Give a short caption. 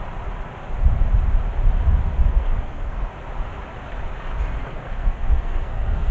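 Gusty wind rumbling on the microphone, rising and falling irregularly, with scattered light clicks and knocks from hand work at the IBC tank's outlet fitting and one sharper knock late on.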